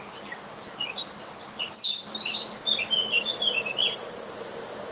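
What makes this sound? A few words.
bird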